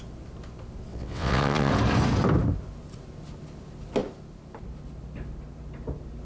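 Sliding closet door rolled shut for about a second, ending in a knock, followed by a sharp click and a few fainter clicks.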